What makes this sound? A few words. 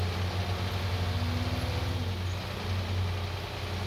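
diesel engine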